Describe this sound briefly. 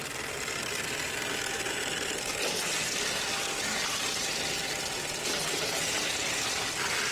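Battery-powered Plarail toy train and Tomica highway toy course running.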